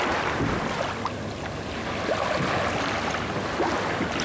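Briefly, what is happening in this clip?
Wind buffeting the microphone over water lapping and splashing.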